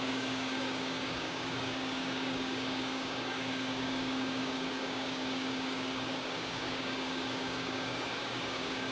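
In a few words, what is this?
welder, fume extractor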